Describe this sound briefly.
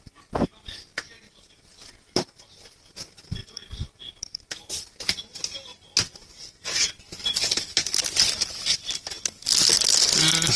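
Close handling noise from a cat pawing and rubbing against a handheld camera and pulling it down.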